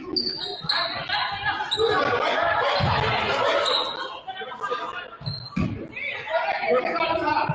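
A basketball bounced a few times on a gym's hardwood floor, low thuds that ring in the big hall, under voices of players and spectators calling out.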